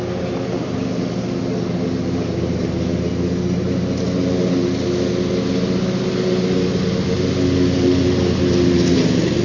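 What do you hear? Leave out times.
Steady hum of a camera drone's motors and propellers, several pitches together, wavering slightly.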